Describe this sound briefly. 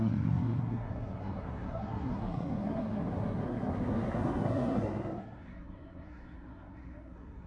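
Heavy trucks driving past one after another, led by Scania R580 V8 tractor units.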